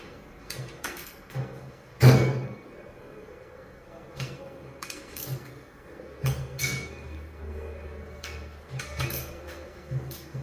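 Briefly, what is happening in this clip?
Scattered sharp metal clinks and knocks from a long wrench being fitted to and pulled on the bearing cap bolts of a Toyota 1GR-FE V6 engine block.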